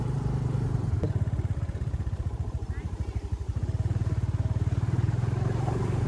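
Small motor scooter engine running at low speed, a steady fast putter, heard from on board as it is ridden slowly over a rough dirt track; the engine note eases slightly around the middle, then picks up again.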